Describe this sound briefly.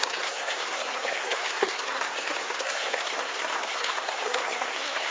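Mountain river flowing steadily, a constant babbling rush of water.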